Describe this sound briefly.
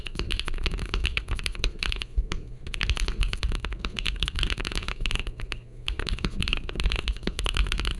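Steady fast typing on a CIDOO QK61 mechanical keyboard with lubed and filmed CIDOO Pearl White switches, double-shot PBT keycaps, a polycarbonate plate and case foam: a dense run of key clacks broken by a few short pauses.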